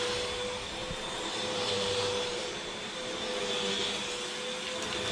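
Upright vacuum cleaner running with a steady motor whine, its sound swelling and fading about every two seconds.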